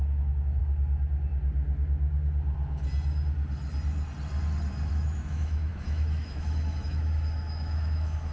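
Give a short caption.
KiHa 110 series diesel railcar.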